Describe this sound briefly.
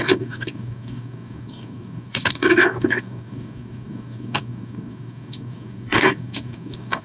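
Small piece of sticky-note paper being folded and creased by hand: faint, scattered rustles and crinkles.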